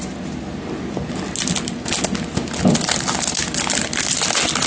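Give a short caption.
Foil wrapper of a Magic: The Gathering Ikoria booster pack being torn open and crinkled by hand.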